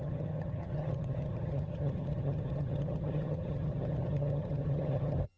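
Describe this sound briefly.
Loud, steady underwater rumbling of a burst of exhaled air bubbles blasting against an underwater camera housing.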